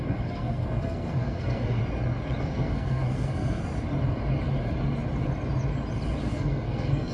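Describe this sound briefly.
Steady low rumble of a vehicle, with a constant low hum.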